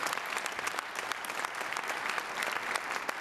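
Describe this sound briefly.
Audience applauding.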